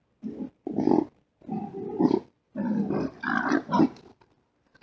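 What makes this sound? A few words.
wild boar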